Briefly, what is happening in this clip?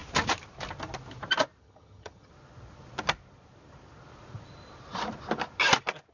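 Metal mail-slot flap on a front door clacking and rattling as it is pushed open and let fall shut, among a string of sharp knocks and clicks on the door.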